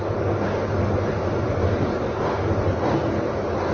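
Steady low background noise of the room, a faint even rumble and hiss, with a few faint high ticks about half a second apart in the first half.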